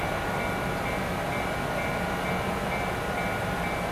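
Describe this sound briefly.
Steady hum of a stationary electric commuter train's onboard equipment, with a few steady whining tones over a low drone that does not change.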